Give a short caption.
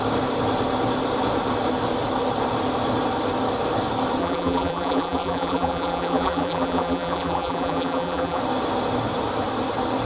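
Milling machine running, its spindle turning an end mill that is cutting a scallop into a round metal workpiece: a steady machine sound with several held tones at an unchanging level.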